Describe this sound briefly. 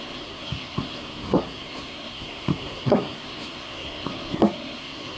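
Kitchen knife slicing a bitter gourd into rings on a plastic cutting board.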